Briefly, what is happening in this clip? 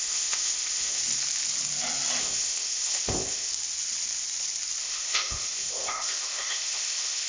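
A piece of beef rump searing in a very hot frying pan on a gas flame, with a steady sizzle.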